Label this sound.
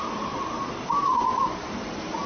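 bird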